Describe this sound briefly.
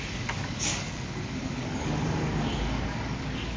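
Coach bus with its diesel engine running as it moves slowly.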